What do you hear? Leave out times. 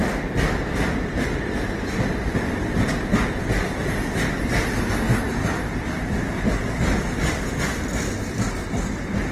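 Container freight train's wagons rolling steadily past at the platform edge: a continuous wheel rumble with frequent clicks and clacks over the rail joints.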